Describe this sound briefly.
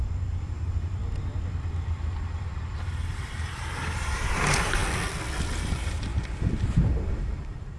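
Outdoor road noise with several swells as vehicles pass.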